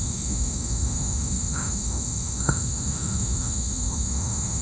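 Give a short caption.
Steady high-pitched insect chorus over a low, even background noise.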